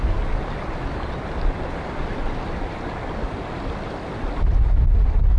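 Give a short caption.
Steady rush of river water and wind.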